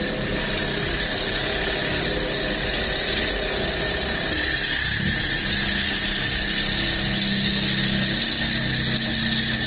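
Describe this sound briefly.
Single-cylinder alcohol-fired model Stirling hot-air engine spinning at full speed with no load, its belt off the flywheel: a steady, high-pitched mechanical whine.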